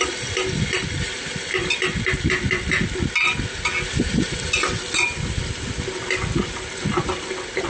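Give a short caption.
A metal spoon stirring onion-tomato masala frying in oil in an aluminium pressure cooker, the tomatoes cooked soft. Repeated scrapes and clinks against the pot over a steady sizzle.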